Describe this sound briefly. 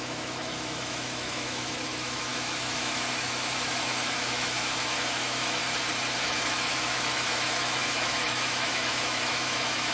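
Steady low hum of a motor running at constant speed, unchanging throughout.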